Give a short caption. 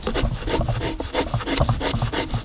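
Blade shaving curls from a wooden stick to make feather-stick kindling on a Fiskars X7 hatchet: a rapid series of scraping strokes.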